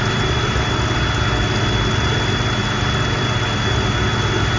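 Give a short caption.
An aquarium air pump hums steadily while an air stone bubbles in the tank. A thin, steady high whine runs alongside.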